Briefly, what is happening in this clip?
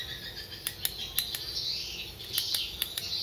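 Insects and birds chirping steadily in the background.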